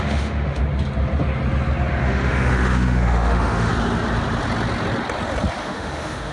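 Car engine and road traffic noise, a steady low rumble that swells about three seconds in and then eases off.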